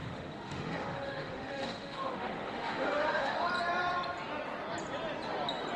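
Basketball bouncing on a gym's hardwood court during live play, under the steady chatter and calls of a crowd of spectators.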